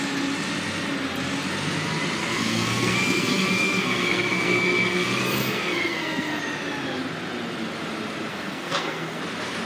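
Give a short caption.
Diesel engine of a side-loading garbage truck driving past, its pitch rising and falling as it pulls away and changes gear.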